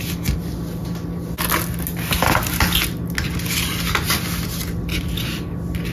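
Soft rustling of paper and plastic with a few light taps as craft items, among them a diamond painting canvas and metal cover minders, are laid out by hand on a tabletop. The rustles are loudest about one and a half to two and a half seconds in and again near the end.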